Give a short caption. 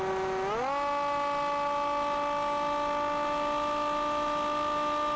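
Electric motor and propeller of a Hawk Sky RC plane whining steadily, heard close from the plane itself.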